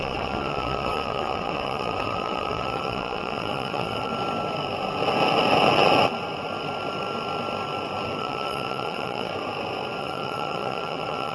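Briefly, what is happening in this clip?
Radio-channel static.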